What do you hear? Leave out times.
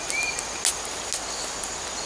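Outdoor woodland ambience: scattered sharp clicks, small rising bird chirps in quick groups of two or three, and a faint steady high insect-like buzz.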